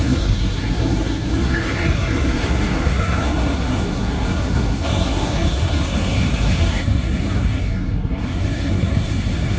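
A cat meowing: one drawn-out call, bending up then down, about one and a half seconds in, over a steady low background rumble.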